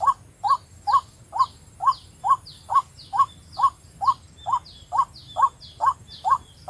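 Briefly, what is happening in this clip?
White-breasted waterhen (ruak-ruak) calling.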